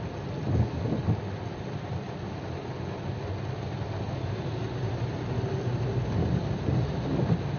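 Heavy rain on a car's roof and windscreen, heard from inside the cabin, over a low rumble with a few dull thumps.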